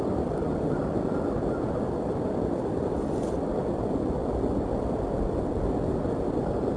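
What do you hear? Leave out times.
Steady low outdoor rumble with no distinct events, picked up by an open-air nest-cam microphone.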